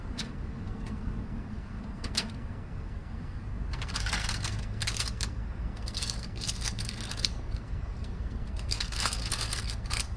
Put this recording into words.
the sound of "fortune" lockers that are here attached by hundreds of couples at the fence that secures the railway track. trains passing the iron rhine bridge in the afternoon. soundmap nrw - social ambiences and topographic field recordings